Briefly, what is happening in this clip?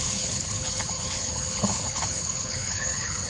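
Steady, high-pitched drone of forest insects, over a low background rumble.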